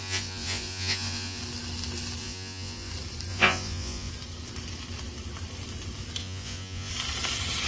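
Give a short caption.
Sliced bell peppers and onions sizzling in olive oil on a flat-top griddle.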